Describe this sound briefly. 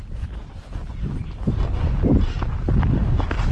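Horse moving at a fast pace on grass.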